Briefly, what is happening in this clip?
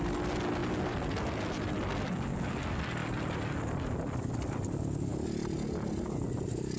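Xpro Sail 125cc pit bike's single-cylinder four-stroke engine running under a rider.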